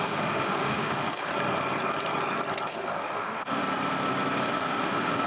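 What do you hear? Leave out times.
Electric hand mixer running steadily, its wire beaters whisking a thin liquid batter against a glass bowl, with a steady whine from the motor.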